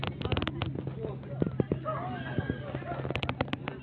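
Crowd of volleyball spectators talking and calling out. Two quick runs of sharp cracks stand out over them, one just after the start and one near the end.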